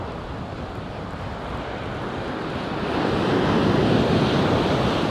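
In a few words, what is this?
surf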